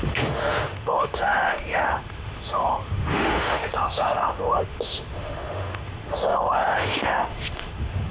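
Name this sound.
whisper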